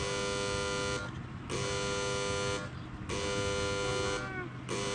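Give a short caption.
Soviet-made level-crossing warning horn (buzzer) sounding the crossing warning.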